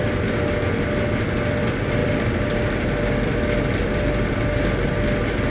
Gyé-sur-Seine, France - Vineyard
If you think vineyard is pastoral, it's only on the photos. This is the real soundscape of this kind of landscape : enormous air-conditioning systems and big noise everywhere. Here, it's a walk near a shed.
1 August, ~11:00